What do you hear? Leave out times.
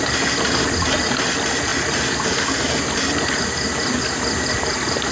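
Shallow stream water running and trickling over rocks, a steady hiss, with a faint steady high tone and light ticks in the background.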